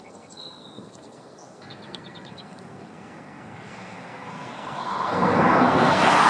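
Small birds chirping, with a short rapid trill about two seconds in, then a rushing noise that swells to a loud peak near the end and begins to fade.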